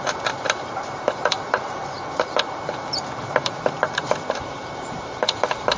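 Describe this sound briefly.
Blue tit pecking at the rim of a wooden nest box's entrance hole: irregular sharp taps of beak on wood.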